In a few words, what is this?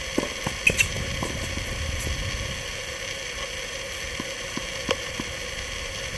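tennis ball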